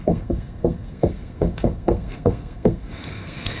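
Dry-erase marker writing on a whiteboard: a run of short, irregular strokes as the letters go down, with a longer rubbing stroke near the end.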